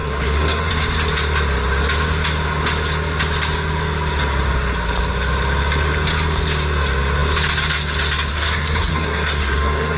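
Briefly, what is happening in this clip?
Skid steer loader's engine running steadily under work, heard from inside the cab.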